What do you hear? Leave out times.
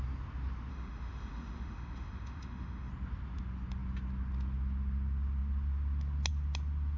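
Road traffic on a roundabout: a steady low rumble.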